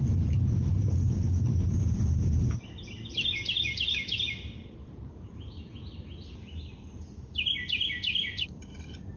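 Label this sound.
bird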